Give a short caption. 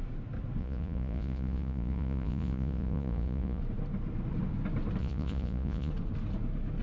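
Cat 963K track loader's diesel engine running steadily under load, heard from the operator's cab.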